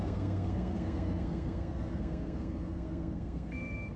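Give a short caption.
John Deere 350G excavator's diesel engine running steadily under working load as the machine swings a bucket of stone.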